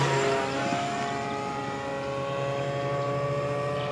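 The 160-watt outrunner electric motor and propeller of a 14 oz radio-controlled model airplane, a pitched whine. It is loudest at the start as the plane passes overhead, drops in pitch, then goes on as a quieter, steadier drone as the plane flies off.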